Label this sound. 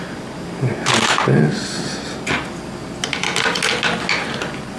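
LEGO bricks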